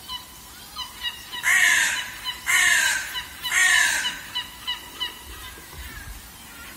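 Three loud drawn-out animal calls about a second apart, each falling in pitch, among fainter quick chirps.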